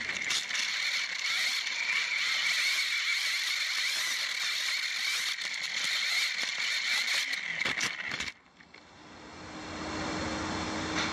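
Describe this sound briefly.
RC desert buggy's motor and drivetrain whining at speed, heard from a camera on the buggy.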